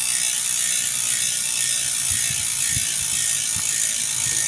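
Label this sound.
bicycle freehub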